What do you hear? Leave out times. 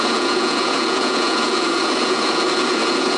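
Rancilio Rocky flat-burr coffee grinder running steadily with a constant whine.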